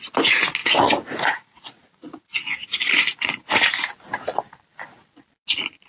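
Paper pages of a large photobook being turned and handled: faint rustling in two clusters, with a smaller rustle near the end.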